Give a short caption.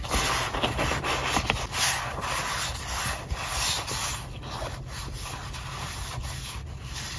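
Paper sticker sheets being shuffled and fanned through by hand: a continuous dry paper rustle and rubbing as the sheets slide over one another, with small sharp flicks and a few brief pauses.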